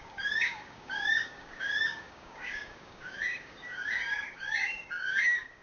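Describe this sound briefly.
Weka calling.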